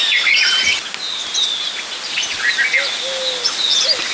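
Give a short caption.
Several birds chirping and trilling over one another in a dense chorus.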